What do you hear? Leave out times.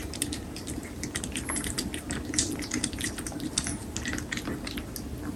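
A cat licking a lickable purée treat from a squeeze tube: faint, quick, wet tongue clicks.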